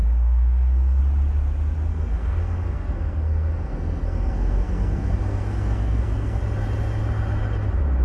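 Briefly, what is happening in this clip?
Volvo 940 turbo's turbocharged four-cylinder engine and road noise heard from inside the cabin as the car pulls away and drives on, the low engine note shifting in pitch several times.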